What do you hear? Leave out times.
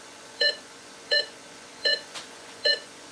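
Philips M3 patient monitor's SpO2 pulse tone.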